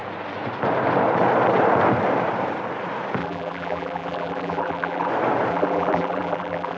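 Steady running noise of a passenger train, heard through the hiss of an old 1930s optical film soundtrack, with a few faint clicks. It grows louder about half a second in and eases off again after a couple of seconds.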